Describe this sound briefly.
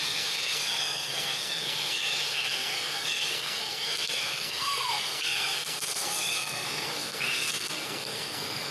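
Forest ambience: a steady high hum under many short, high-pitched chirps and squeaks from wild animals, with a few sharp clicks.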